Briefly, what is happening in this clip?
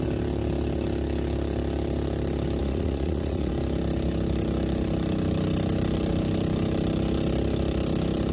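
Engine of a motorized bangka (outrigger boat) running steadily.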